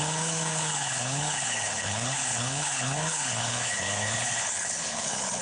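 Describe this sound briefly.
Two-stroke gasoline chainsaw cutting small trees, its engine repeatedly revving up and dropping back, with quick bursts of throttle in places.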